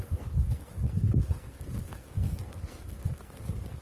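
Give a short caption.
Footsteps on dry, loose, freshly sown topsoil.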